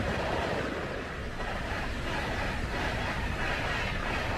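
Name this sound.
train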